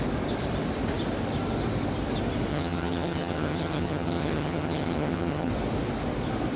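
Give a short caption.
Steady hubbub of a large crowd of pilgrims walking around the Kaaba in tawaf, an even wash of distant voices and movement, with many short high ticks or chirps over it.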